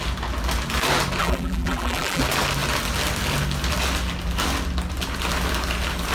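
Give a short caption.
A shipping package being handled and opened: packaging rustling and crinkling, with three short sharp clacks as it is knocked or set down.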